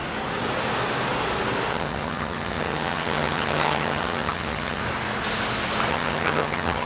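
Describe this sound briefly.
A heavy truck engine running steadily amid road traffic noise.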